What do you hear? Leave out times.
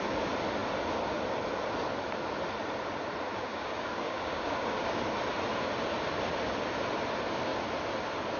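Ocean surf breaking on a sandy beach: a steady wash of noise that swells a little now and then.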